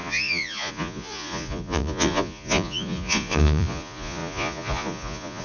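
Handling noises: rustling and sharp clicks and knocks, a short squeak falling in pitch about half a second in, and a single heavy thump about three and a half seconds in, the loudest sound.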